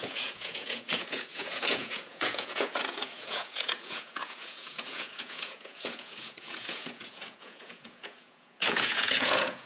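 Scissors snipping through folded cardstock, with the paper rustling and crackling between cuts, and a brief louder rustle of paper near the end.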